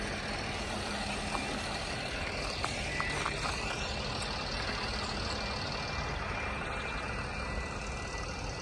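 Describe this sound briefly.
Steady low rumble of heavy vehicle engines.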